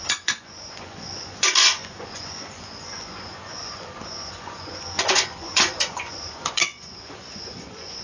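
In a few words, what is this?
cooking pan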